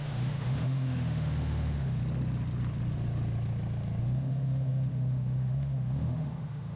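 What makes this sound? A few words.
car engine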